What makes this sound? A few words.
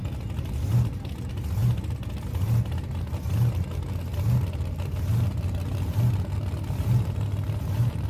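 race car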